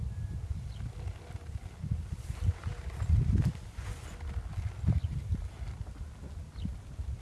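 A horse shifting its feet on soft dirt: a few dull hoof thuds, the strongest about halfway through, over a low steady rumble.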